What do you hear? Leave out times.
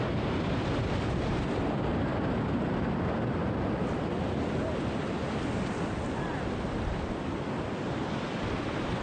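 Whitewater rapid rushing and churning steadily around a kayak running it, with wind on the microphone.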